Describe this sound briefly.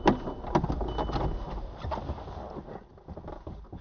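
Car cabin noise as the car slows to a halt.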